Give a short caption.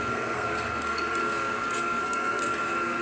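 Milling machine spindle running at constant speed, a steady high motor whine over lower hum, turning a center drill that chamfers a 60-degree countersink into a hole in billet aluminum. A few faint clicks.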